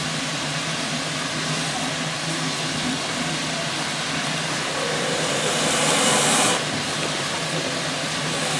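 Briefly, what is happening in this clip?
Shay geared steam locomotive standing at rest, hissing steam steadily over a low steady hum.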